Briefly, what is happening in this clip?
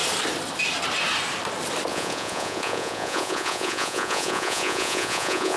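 Wide flat noodles and egg sizzling in a steel wok, with two metal spatulas scraping and clacking against the pan in quick, irregular strokes as the noodles are tossed.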